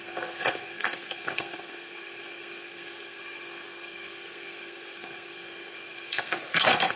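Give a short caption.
Small metal hand tools clicking as wires are handled.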